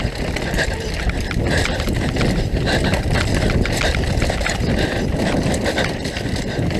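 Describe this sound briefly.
Mountain bike descending a dirt trail at speed: wind on the microphone and tyre noise on the dirt make a continuous roar, with frequent small knocks and rattles from the bike over bumps.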